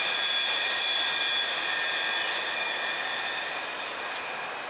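Freight train cars rolling away on a curve, their steel wheels squealing against the rails in several steady high tones over a rumble, fading as the train recedes.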